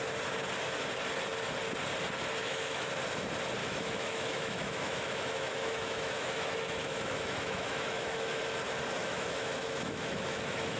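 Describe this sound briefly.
Claas combine harvester running at work alongside a tractor, unloading grain into the tractor's trailer as it cuts: a loud, steady mechanical drone with a constant whine.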